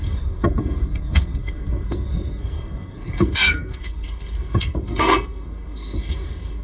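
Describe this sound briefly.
Clicks, knocks and metallic clinks as a street-light lantern's canopy is unclipped and opened and the metal halide lamp is unscrewed from its socket.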